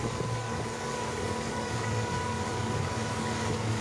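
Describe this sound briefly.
Motorboat engine running steadily, with wind and water noise over it.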